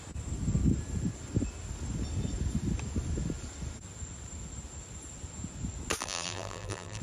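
Low handling noise, then a single sharp rifle shot about six seconds in, the loudest sound here.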